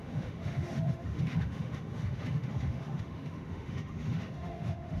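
Steady road and engine rumble heard inside a car cabin at highway speed.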